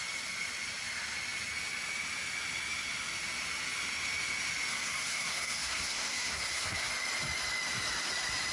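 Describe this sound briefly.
LEGO model trains running on plastic LEGO track, electric drive motors whining.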